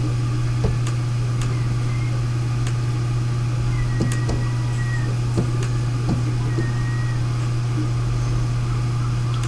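UGREEN DXP4800 Plus NAS idling with its four 10TB enterprise-class hard drives spun up: a steady low hum from the fan and drives, with scattered faint irregular clicks of drive activity.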